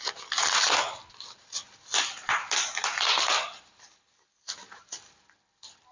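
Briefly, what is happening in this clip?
Black plastic bag and bubble wrap crinkling and rustling as a parcel is unwrapped by hand, in irregular bursts with short pauses between them.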